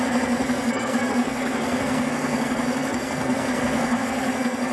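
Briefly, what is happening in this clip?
Yamaha HPDI 200 hp two-stroke V6 outboard idling steadily with its cowling off, so the bare powerhead is heard directly.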